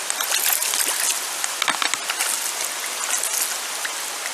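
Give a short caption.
Shallow river water running over a stony bed, a steady rush, with three spells of sharper, louder splashing.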